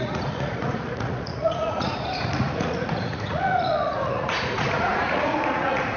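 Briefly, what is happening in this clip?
Live gym sound from a basketball game: a basketball bouncing on a hardwood court among players' and spectators' voices echoing in a large hall.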